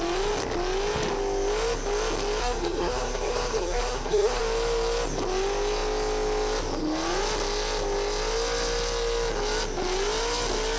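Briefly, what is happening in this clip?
Supercharged 427-cubic-inch V8 in a Holden Commodore ute running at high revs through a burnout, the pitch dipping and climbing back over and over as the throttle is worked. The rear tyres are spinning and squealing underneath.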